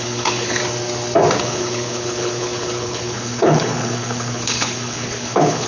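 Turntable stretch wrapper running, its drive giving a steady hum as it turns a crated load. Over it come short thumps about every two seconds and a few light ticks.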